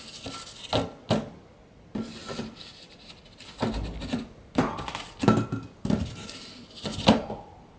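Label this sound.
balloon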